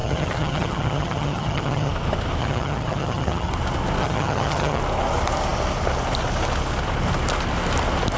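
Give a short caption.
Strong storm wind blowing on the microphone, with rain.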